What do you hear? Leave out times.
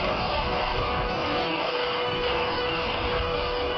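Eurocopter EC135 helicopter with twin Turbomeca Arrius turbine engines running at takeoff power, its main rotor and engines loud and steady as it lifts off and climbs away.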